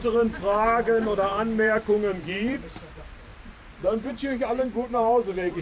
Martin-Luther-Platz, Hamm, Germany - Rundgang durchs Lutherviertel (7)
Letzte Station des Rundgangs. Ende der Vereins"Sitzung".
last take of the guided tour. end of the meeting.
more infos:
recordings are archived at:
18 August